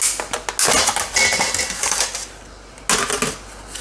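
Stainless steel cooking pot clinking and knocking on the stovetop: a run of irregular sharp metallic clicks, the loudest knock about a second in and another short cluster near three seconds.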